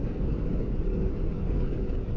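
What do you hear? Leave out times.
A Ford Focus RS's turbocharged engine under hard acceleration on a race track, heard from inside the cabin.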